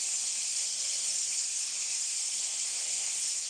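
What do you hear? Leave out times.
Oxy-acetylene cutting torch hissing steadily as its oxygen jet cuts through a steel pipe.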